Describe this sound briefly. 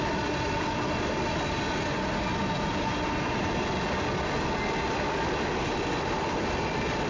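Empty steel coal hopper cars rolling steadily past: a constant rumble of wheels on rail, with a steady high ringing whine held over it.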